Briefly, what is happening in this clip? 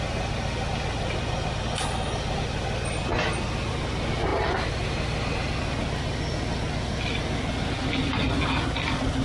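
Chrysler 360 V8 with a four-barrel carburettor idling steadily, with a handful of sharp clicks and knocks scattered through it.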